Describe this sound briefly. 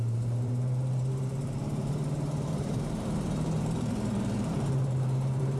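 1967 Dodge Coronet 500's 383 cubic-inch big-block V8 running as the car is driven. The engine note steps up and down several times with the throttle.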